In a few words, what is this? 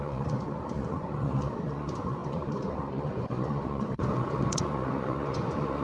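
rumble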